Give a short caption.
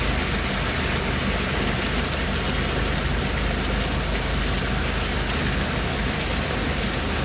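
Steady rushing and splashing of an ornamental fountain, its row of water jets and the water cascading down a stone wall, heard from inside a car.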